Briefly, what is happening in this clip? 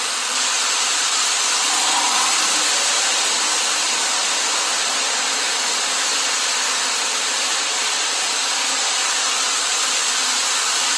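Lionel toy train running on its track: the Illinois Central GP9 locomotive's electric motor whirs steadily and the cars roll along the rails.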